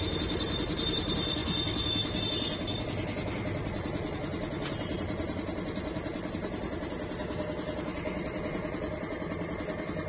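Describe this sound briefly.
Belt-driven electric air compressor running steadily.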